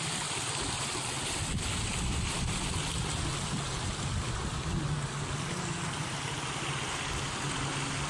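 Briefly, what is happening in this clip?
Shallow mountain stream rushing and splashing over rocks, a steady rushing noise.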